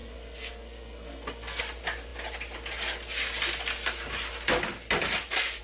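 Crinkling and tearing of a Lipton onion soup mix packet being opened, with a few sharp knocks about four to five seconds in, over a steady low hum.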